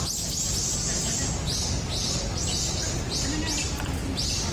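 A steady run of short, high chirps, about three a second, over low background noise.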